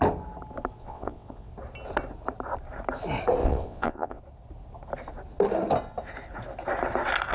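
Scattered metallic clinks and knocks of tools and parts being handled in an engine bay, irregular and sharp, with brief rustling handling noise between them.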